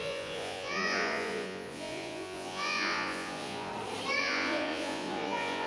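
Children's high-pitched voices calling out and chattering in a large indoor hall, with rising shouts about a half, two and a half and four seconds in, over general visitor chatter.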